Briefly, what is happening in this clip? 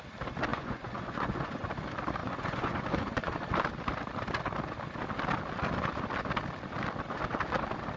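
Steady road and wind rush from a moving vehicle, with dense crackling across the microphone.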